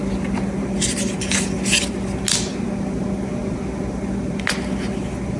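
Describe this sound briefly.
Hands handling a magnetic rechargeable hand warmer, with faint rubbing and a few small sharp clicks as its two magnetic halves are pulled apart and snapped back together. Under it runs a low steady hum.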